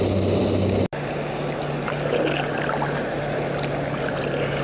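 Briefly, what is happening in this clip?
Diesel engines of a river towboat pushing barges, running with a steady low hum.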